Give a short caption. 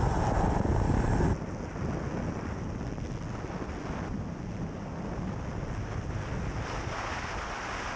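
Rescue helicopter's engines and rotor running loud from the open cabin door.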